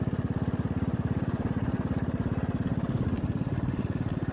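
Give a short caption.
Wind buffeting the microphone of a camera on a moving vehicle.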